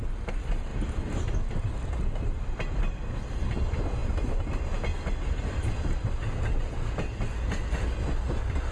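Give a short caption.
Trailer-carrying flatcars of an intermodal freight train rolling past: a steady rumble of steel wheels on rail with repeated clicks.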